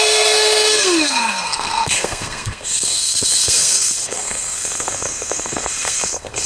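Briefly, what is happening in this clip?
A small electric air pump whines steadily.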